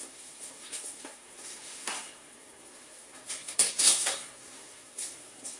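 Scattered light knocks and clinks of tools and parts being handled, the loudest cluster about four seconds in, over a steady low hum.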